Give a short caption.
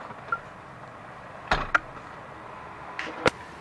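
A handful of short sharp knocks and clicks from handling a truck's doors and fittings.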